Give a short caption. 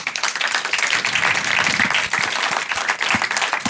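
Audience applauding, the clapping starting a moment in and continuing steadily.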